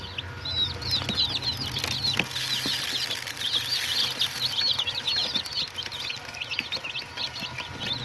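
A box full of chicks peeping nonstop: many fast, high, downward-falling cheeps overlapping one another, a little sparser in the second half, with occasional light knocks.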